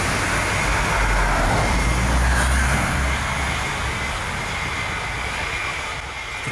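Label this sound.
truck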